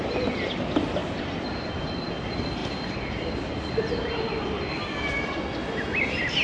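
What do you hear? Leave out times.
Small birds chirping and twittering.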